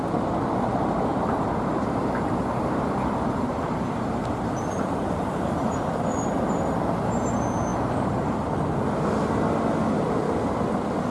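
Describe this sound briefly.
Steady noise of heavy city traffic: the engines and tyres of cars, vans and buses moving slowly along a busy avenue.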